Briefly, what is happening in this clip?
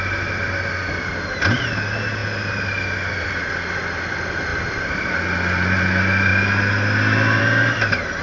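Honda Gold Wing touring motorcycle's flat-six engine pulling away.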